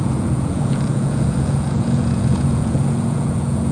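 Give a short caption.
Low, steady drone of an engine running at idle, its pitch shifting slightly now and then.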